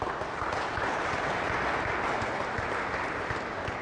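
Audience applause, starting suddenly and slowly dying away near the end.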